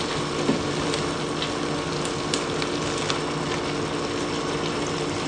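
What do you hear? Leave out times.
Thick blended-vegetable paste sizzling and bubbling in a non-stick karahi over a gas flame while its water cooks off, with a few light ticks and scrapes of a silicone spatula stirring it so it doesn't catch on the bottom.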